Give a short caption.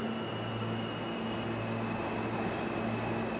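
R160 subway train pulling into the station and slowing to a stop.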